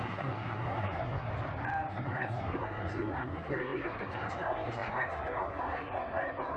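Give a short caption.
BAE Hawk T1 jets' Adour turbofans at take-off power as a formation rolls and climbs away.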